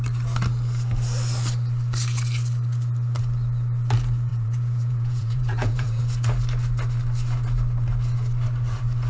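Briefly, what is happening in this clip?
Foil booster pack being cut open with scissors and handled.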